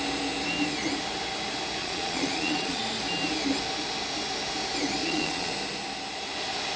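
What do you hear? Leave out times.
Creality CR-10 3D printer running: a steady whir from its cooling fans, with the stepper motors whining in short tones that jump and glide in pitch as the print head moves.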